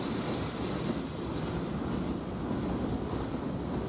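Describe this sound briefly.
Freight train of covered hopper cars rolling past: a steady rumble of steel wheels on rail, with clicks as the wheels cross rail joints.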